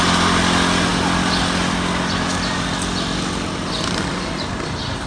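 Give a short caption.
Road traffic on a highway.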